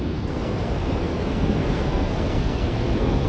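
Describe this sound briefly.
Ocean surf washing in, mixed with wind rumbling on the microphone.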